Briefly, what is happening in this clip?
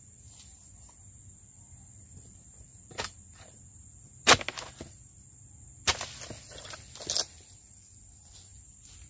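Oil palm harvesting chisel (dodos) chopping and prying at the fruit-bunch stalks and frond bases of a low palm: scattered sharp chops, some in quick clusters, with rustling. A steady high-pitched insect drone runs underneath.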